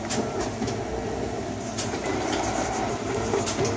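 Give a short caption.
Canon iR1600 copier running steadily with mechanical noise, with a few short high beeps and clicks from its control panel as buttons are pressed.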